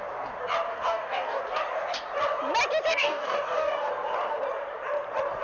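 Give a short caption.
A large pack of dogs barking together, a dense, continuous din of many overlapping voices with no pauses.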